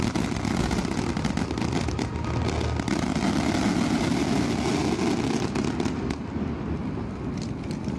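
A rapid barrage of aerial fireworks shells bursting, with many sharp reports and crackles overlapping into a continuous rumble. It eases off slightly near the end.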